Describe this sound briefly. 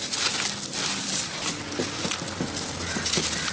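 Sand-cement lumps being crushed and crumbled by hand into a basin: dense, continuous gritty crunching and crackling as the pieces break apart and fall.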